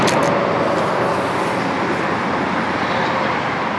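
Steady outdoor background noise, a hiss-like haze that slowly fades.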